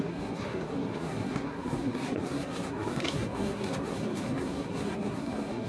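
Hand socket ratchet tightening a bolt and nut, giving light, scattered clicks over a steady background hum.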